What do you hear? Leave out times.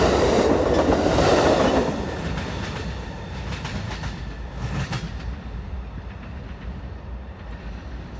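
Amtrak Southwest Chief passenger train led by two GE P42DC diesel locomotives, approaching and passing at speed.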